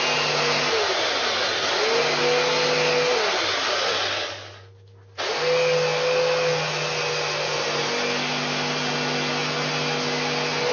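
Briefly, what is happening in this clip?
Electric jigsaw cutting through a board along a curved template line, motor pitch dipping and recovering as the blade is pushed through the cut.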